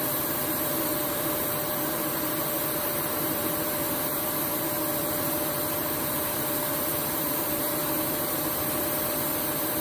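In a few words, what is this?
welding arc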